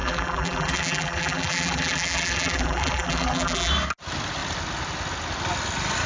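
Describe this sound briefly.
Motorcycle riding through traffic: a steady rush of wind on the microphone over a low engine rumble.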